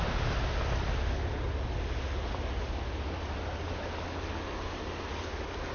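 Steady rush of river water running over a shallow riffle, with wind rumbling on the microphone.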